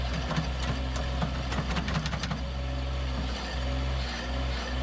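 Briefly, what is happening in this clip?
Mini excavator's diesel engine running steadily with a hydraulic whine.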